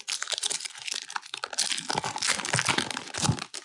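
Foil wrapper of a Pokémon XY Evolutions booster pack crinkling as it is torn open by hand: continuous dense crackling that stops just before the end.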